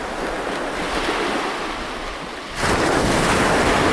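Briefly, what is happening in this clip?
Small waves breaking and washing up a sandy beach, the surf rising and falling in slow swells.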